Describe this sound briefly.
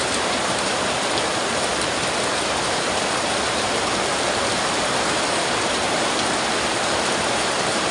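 Heavy rain falling steadily on a corrugated metal roof, with runoff pouring off the roof edge.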